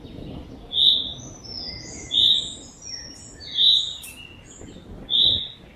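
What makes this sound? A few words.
squeak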